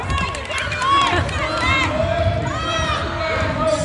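Basketball players running and dribbling on a hardwood gym court, with short sneaker squeaks and the thump of the ball, amid shouting voices.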